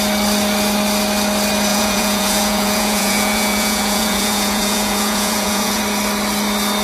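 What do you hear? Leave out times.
MACHT MSSF 1.5-50 servo self-feed drilling spindle unit running at speed, a steady hum over mechanical noise.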